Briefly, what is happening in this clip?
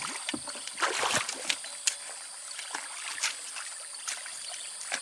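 Shallow stream water splashing and sloshing irregularly as a person wades barefoot through it and works in the water, over a steady trickle of flowing water.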